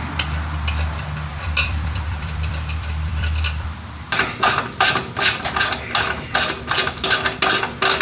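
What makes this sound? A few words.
ratchet wrench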